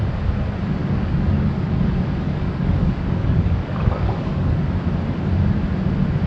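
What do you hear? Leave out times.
Wind buffeting the microphone: a steady, fluctuating low rumble with a hiss above it.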